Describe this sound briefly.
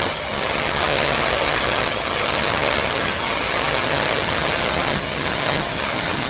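A river in flood rushing fast, a steady, loud noise of churning water.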